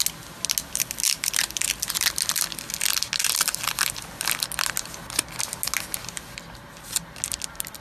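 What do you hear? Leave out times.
Foil Yu-Gi-Oh! booster pack wrapper being torn open by hand, crinkling and crackling in short, irregular flurries.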